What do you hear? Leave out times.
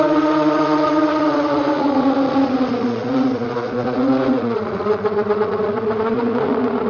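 FPV quadcopter's brushless motors and propellers whining, heard from its onboard camera.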